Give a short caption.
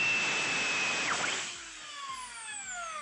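Bosch GSB impact drill running at full speed with a steady high motor whine under a heavy rush of air.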